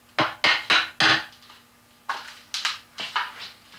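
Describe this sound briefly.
Metallic clanks and rattles of a bench vise being opened and a bundle of freshly cut light-gauge sheet-metal S-lock pieces being taken out and handled.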